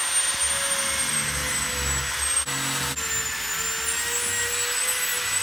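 Handheld electric drill running steadily, with a constant high whine over the motor noise, briefly interrupted about two and a half seconds in.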